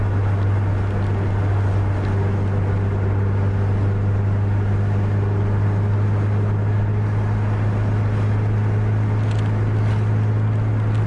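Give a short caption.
A car's engine droning steadily at highway speed, heard from inside the cabin along with tyre and road noise.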